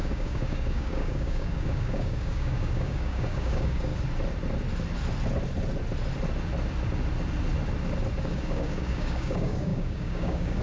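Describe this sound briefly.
Steady low rumble of a moving bus heard from inside the cabin.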